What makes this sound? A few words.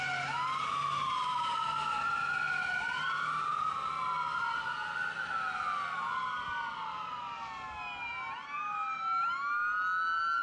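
ambulance siren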